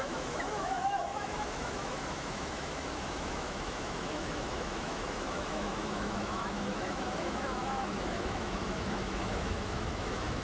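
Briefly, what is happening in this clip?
Waterfall rushing steadily, with people's voices indistinct behind it.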